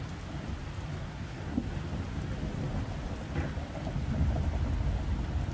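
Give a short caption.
Heavy rain pouring down on pavement: a steady hiss with a low rumble underneath.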